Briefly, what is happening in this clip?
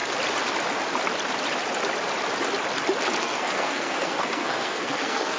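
Steady rush of river water running over a rocky riffle.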